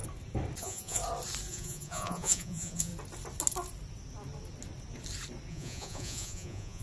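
A hen clucking a few short times, over light clicks of green chillies being sliced on an upright boti blade.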